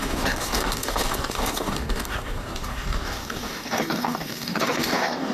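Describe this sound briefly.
Mountain bike riding fast down a rough dirt trail: tyres rumbling over dirt and stones, with frequent rattles and knocks from the bike over bumps.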